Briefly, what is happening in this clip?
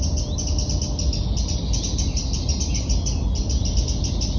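Dawn chorus: many songbirds singing at once, their songs overlapping into a steady high twittering, over a low steady rumble.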